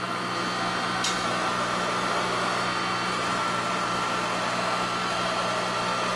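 Steady mechanical hum of workshop machinery, holding a few fixed tones, with a single short click about a second in.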